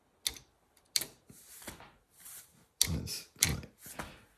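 Keys on a PAL-2 computer's hex keypad clicking as they are pressed one at a time, about half a dozen separate presses. There are a few duller knocks in the second half.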